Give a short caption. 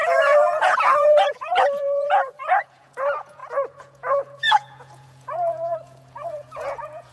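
A pack of beagles baying, several dogs' voices overlapping, as hounds giving tongue while running a rabbit's track.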